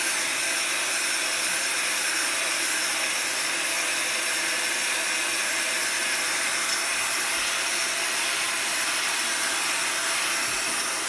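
Industrial heat gun running steadily, its fan blowing a constant hiss of hot air over beeswax encaustic.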